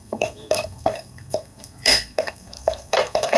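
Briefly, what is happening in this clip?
Metal spoon stirring and scraping a thick paste of ground rice and hot water in a glass bowl: irregular clicks and scrapes.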